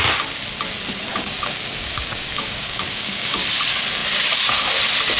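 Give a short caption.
Meat and chopped vegetables sizzling in a skillet while a metal spoon stirs and scrapes through them.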